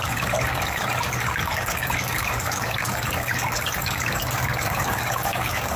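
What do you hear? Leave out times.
Water trickling and splashing steadily into a fish pond, a continuous fine patter with a faint low hum underneath.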